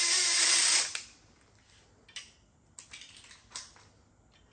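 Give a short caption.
Cordless power tool running down the bolts of the oil branch tube on a 6.0 Powerstroke diesel block: a short spin.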